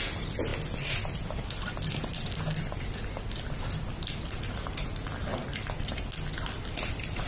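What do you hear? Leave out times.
A puppy eating from a bowl: faint, irregular clicking and chewing.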